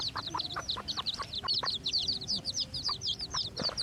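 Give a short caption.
A wild hen and her brood of chicks: the chicks peep quickly and continuously in high, short notes, and the hen clucks softly in short regular notes beneath them.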